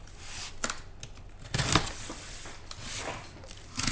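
Cardboard shipping case being shifted about on a table, with scattered scrapes and light knocks. Near the end a louder rasping scrape as a box cutter starts slicing the packing tape on its seam.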